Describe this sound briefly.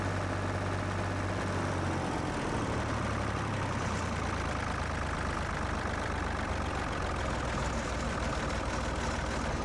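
Ford 4000 tractor engine running at raised revs.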